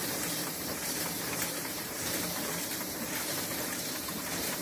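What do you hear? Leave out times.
Sheet-fed offset printing press running steadily, a continuous mechanical clatter with fast, even clicks from its rollers and sheet feed.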